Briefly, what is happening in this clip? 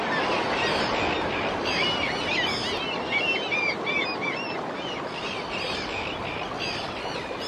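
Shallow stream rushing and splashing over a rocky riffle, a steady sound of running water.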